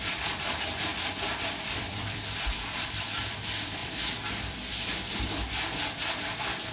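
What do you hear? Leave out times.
A bath mitt scrubbing shampoo lather into a wet Saluki's coat: a steady run of quick rubbing strokes, with a few soft knocks.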